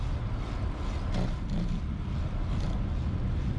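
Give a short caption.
Steady wind rumble on a moving action camera's microphone, over car traffic on the street.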